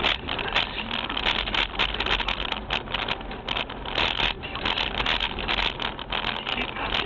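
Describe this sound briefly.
Steady noise of a vehicle driving along a town street, heard from inside: engine and tyre rumble with an even hiss.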